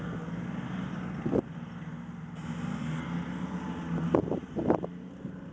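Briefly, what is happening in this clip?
Engines of a line of tanks and armoured vehicles running, a steady low drone heard from a distance.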